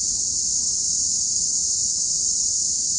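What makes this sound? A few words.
cicada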